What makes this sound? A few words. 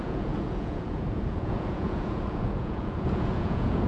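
road traffic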